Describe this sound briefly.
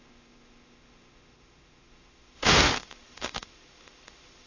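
Radio static from an analog FPV video link, harsh hiss in sudden bursts over a faint steady hiss.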